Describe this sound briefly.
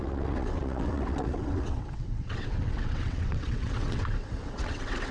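Mountain bike descending a loose dirt downhill trail at speed: wind buffeting the action camera's microphone in a steady low rumble, with tyres crunching over dirt and stones and sharp knocks and rattles from the bike over bumps.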